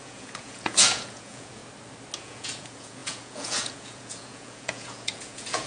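Gumbo being ladled from a stainless steel stockpot into a ceramic bowl: scattered light clicks and knocks of a plastic ladle against the pot and bowl, with a few short soft pours, the loudest about half a second in. A steady low hum runs underneath.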